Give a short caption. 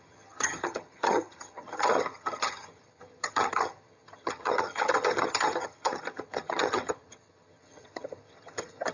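Parts and tools being handled at close range: irregular clicks, taps and short crackling rustles.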